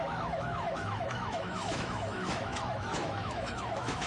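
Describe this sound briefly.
Ambulance siren wailing in a fast, repeated up-and-down yelp.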